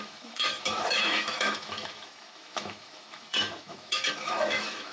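A spoon stirring and scraping around a pot of fish heads being fried in oil with onion, spice and yogurt masala, with several sharp scrapes over a steady sizzle.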